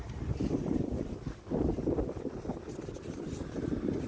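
Wind buffeting the microphone: a low, irregular rumble that swells and dips in gusts.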